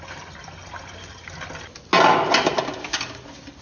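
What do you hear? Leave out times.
Ethanol-free gasoline being poured from a metal gas can into the Toro Power Max 828 snowblower's metal fuel tank: a faint trickle and splash.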